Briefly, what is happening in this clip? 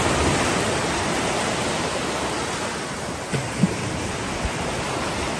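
Sea waves washing onto a beach.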